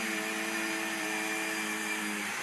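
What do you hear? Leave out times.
Dyson vacuum cleaner running with its main cleaner head worked back and forth over fabric couch cushions.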